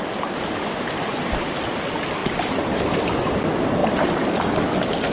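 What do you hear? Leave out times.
Shallow, rocky stream rushing over and around boulders in a steady wash of water close to the microphone.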